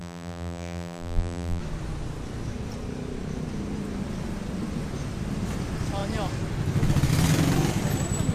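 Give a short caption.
Busy city street ambience.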